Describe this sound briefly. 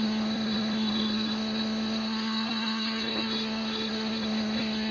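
Electric motor and propeller of a HobbyZone Champ RC plane in flight, picked up by a camera mounted on the airframe: a loud, steady buzzing hum that holds one pitch, with a thin high whine above it.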